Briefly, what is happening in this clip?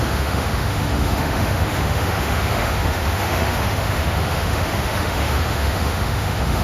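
Floodwater rushing across a flooded road: a steady, even rush of running water with a low rumble under it.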